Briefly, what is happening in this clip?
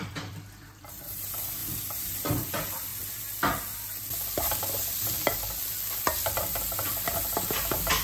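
Diced salami sizzling in a hot frying pan while a spatula stirs it, scraping and knocking against the pan now and then.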